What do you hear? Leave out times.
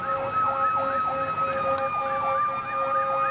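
Sirens of approaching fire trucks: a steady high siren tone over a fast, repeating rise-and-fall yelp.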